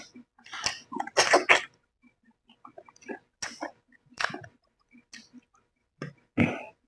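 Close-up chewing and mouth sounds of a man eating rice and chicken curry by hand, in irregular short bursts with pauses between, loudest about a second in.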